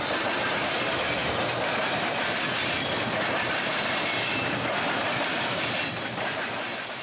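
Freight train passing close by: a CSX diesel locomotive goes by, then a string of steel gondola cars, their wheels rumbling and clattering on the rails. The noise fades near the end.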